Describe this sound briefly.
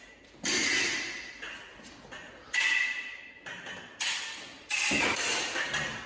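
Steel foil blades striking each other in the beats and parries of a foil lesson.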